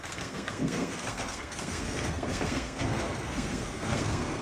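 Mine roof caving in: rock breaking away and falling in a continuous rumbling, crackling stream. It builds to its loudest about two to four seconds in.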